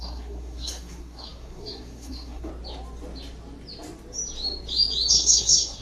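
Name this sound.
bird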